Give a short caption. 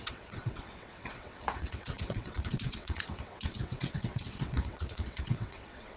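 Typing on a computer keyboard: quick runs of key clicks in bursts, with short pauses between them.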